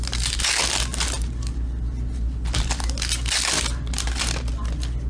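Foil wrapper of a Panini Elite football card pack crinkling and tearing as it is opened, in two bursts: about half a second in, and again from about two and a half to three and a half seconds in.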